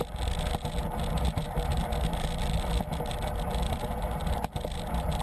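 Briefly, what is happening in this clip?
Alpine slide sled running down its track, heard through a camera fixed to the sled: a loud, steady rumble with rattling and knocks.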